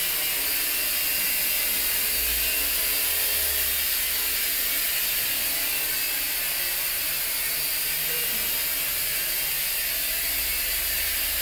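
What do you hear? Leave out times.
J Perkins Twister quadcopter's small electric motors and propellers buzzing steadily as it hovers and flies about, with a high whine that wavers slightly in pitch as the throttle changes.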